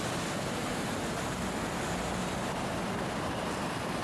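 Steady city street traffic noise from passing cars and buses, with wind rushing over the microphone.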